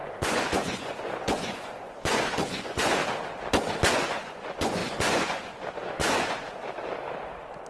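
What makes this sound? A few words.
fireworks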